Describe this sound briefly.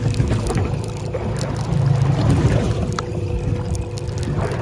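Mercury outboard motor running steadily at low speed, a constant low hum, with water splashing against the boat's hull.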